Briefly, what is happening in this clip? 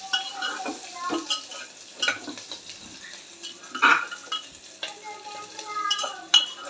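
Metal spatula stirring and scraping sliced onions and green chillies frying in hot oil in a pressure cooker, with a steady sizzle and repeated clinks and scrapes of the spatula against the pot.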